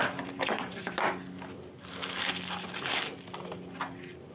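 Unboxing handling: crinkling plastic mailer and cardboard packaging, with a few sharp clicks and taps in the first second or so, then softer rustling that dies away in the second half.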